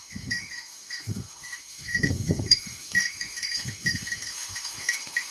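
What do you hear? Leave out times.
A flock of sheep moving close by, with bells jingling irregularly over low knocks and rustling.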